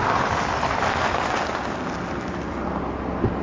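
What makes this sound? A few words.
SUV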